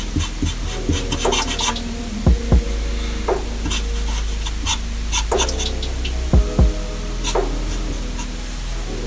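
Black felt-tip marker scratching on paper in short, irregular strokes as it shades in a dark patch of a drawing.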